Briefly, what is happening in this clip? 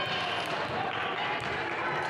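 Volleyball rally in a large gym.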